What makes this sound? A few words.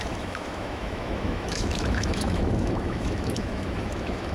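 fish splashing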